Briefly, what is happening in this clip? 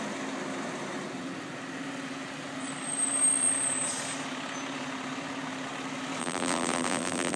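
Pierce fire truck on an emergency response.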